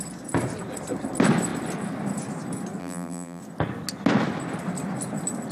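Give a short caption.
Aerial fireworks shells bursting: four sharp bangs in two pairs.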